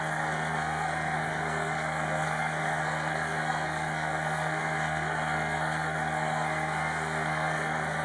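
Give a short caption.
On-board engine of a self-contained mobile conveyor running steadily with an even, unchanging hum as the remote-controlled conveyor moves itself.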